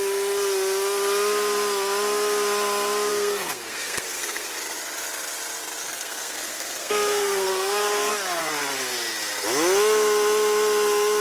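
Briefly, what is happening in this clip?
Small two-stroke gas chainsaw running at full throttle as it cuts through a pecan limb about six inches thick.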